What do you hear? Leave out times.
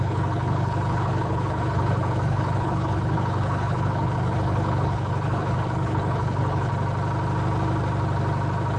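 Crane's engine running.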